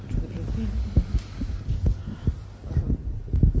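Irregular low thumps and bumps of a handheld microphone being handled as it is passed on.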